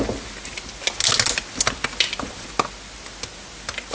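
Small sharp clicks and light rattles of a screwdriver, small screws and plastic parts being handled on an RC buggy chassis, with a quick cluster of clicks about a second in and scattered single ticks after.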